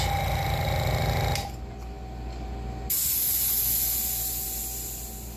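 Zeny airbrush compressor's motor running with a low, even pulsing, which stops with a click about a second in. Then a sudden loud hiss of compressed air through the airbrush about two and a half seconds in, fading steadily as the tank's stored pressure bleeds off.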